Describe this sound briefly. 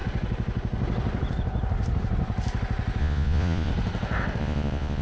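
Honda CRF250 Rally's single-cylinder four-stroke engine running at low revs.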